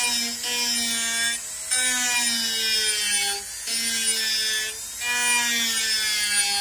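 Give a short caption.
Handheld rotary tool running on a steel axe head.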